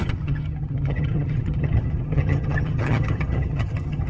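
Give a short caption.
Car cabin on a bumpy dirt road: steady low rumble of the engine and tyres.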